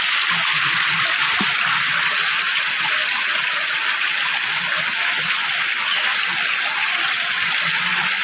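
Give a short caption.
A small rocky stream running, a steady rushing of water over stones.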